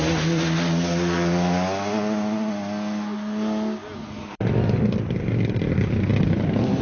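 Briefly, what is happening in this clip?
Rally cars driven hard past the spectator one after another, their engines revving, climbing in pitch and dropping back at each gear change, several times over. Abrupt cuts join the passes.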